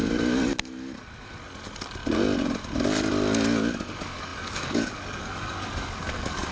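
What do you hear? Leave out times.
Off-road enduro motorcycle engine revving up and down over and over with the throttle.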